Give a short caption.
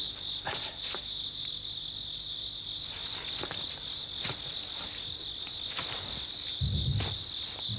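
Crickets chirping steadily as a night-time background.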